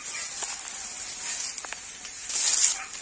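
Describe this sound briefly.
Farm pasture sounds: short bird calls over a steady high insect drone.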